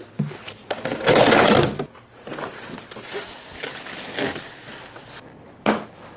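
Cardboard shipping box and foam packaging handled as a folding e-bike is lifted out: a loud scraping rustle about a second in, softer rustling after it, and a sharp knock near the end.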